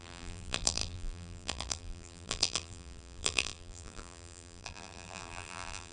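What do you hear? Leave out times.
Close-miked ASMR eating sounds: chewing and mouth sounds with many scattered sharp clicks and crackles.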